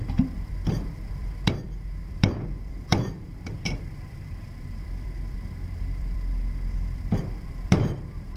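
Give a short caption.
Sharp, irregular knocks of a cleaver striking garlic on a wooden chopping board: about seven in a row.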